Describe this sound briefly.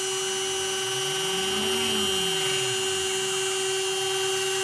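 Homemade CNC router's spindle running with a steady whine.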